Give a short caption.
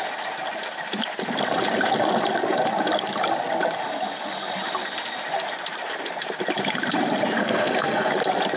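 Underwater sound of a scuba diver's breathing through a regulator.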